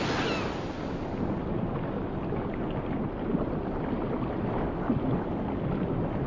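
Sea water sloshing and lapping at the surface, giving way about one and a half seconds in to a duller, steady underwater rush.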